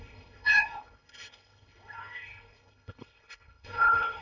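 Ragdoll cats meowing three times: a loud, short, high meow, a softer one, then another loud meow near the end. They are asking to have the barn door opened.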